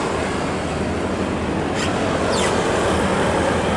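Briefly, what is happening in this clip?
Steady hum of idling engines over a wash of harbour traffic noise, with a few faint knocks.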